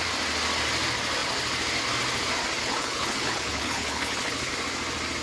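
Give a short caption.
Vehicle engine running steadily while driving along an unpaved gravel road, with wind and road noise.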